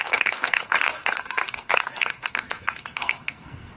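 Applause from a small group: scattered hand claps that thin out and stop about three and a half seconds in.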